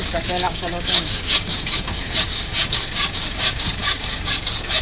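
Hand saw cutting through bamboo poles in quick back-and-forth strokes, about two to three a second. A voice speaks briefly near the start.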